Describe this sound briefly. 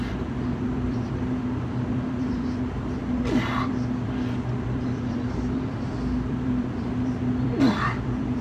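Steady low hum.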